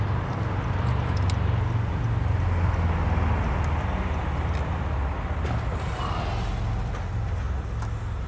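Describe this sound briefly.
A car's engine and tyre noise heard from inside the cabin while driving slowly.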